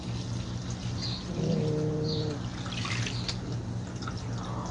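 Water trickling and dripping from a running garden hose, with a few short high chirps and a brief low steady hum about one and a half seconds in.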